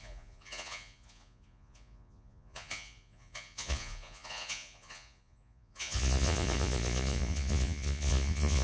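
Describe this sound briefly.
Harley-Davidson 45 flathead V-twin being kick-started: several kicks with short metallic clanks.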